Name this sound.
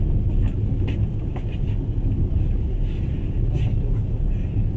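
train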